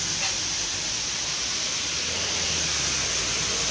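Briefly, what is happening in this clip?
Steady hiss of heavy rain and of tyres spraying through water on a wet road as traffic passes, with the low hum of bus and car engines going by.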